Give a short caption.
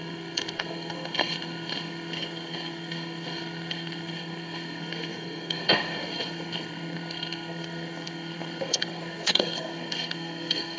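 Light, scattered clicks and taps of a metal heatsink and screwdriver being handled and set against a computer logic board, about nine in all.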